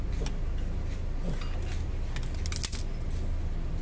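Light metallic clicks and clinks of a thin hand tool and the brake pads knocking against a front disc brake caliper, a few scattered ones with a quick cluster a little before three seconds in. A steady low hum runs underneath.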